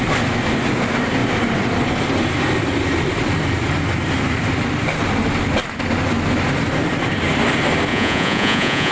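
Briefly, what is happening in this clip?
Small open-sided rail car running steadily along the track through a tunnel: a continuous loud rumble of its wheels on the rails.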